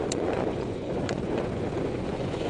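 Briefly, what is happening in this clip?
Wind rushing over a bike-mounted action camera's microphone at about 30 to 39 km/h, mixed with tyres hissing on a wet road. Scattered sharp ticks sound now and then.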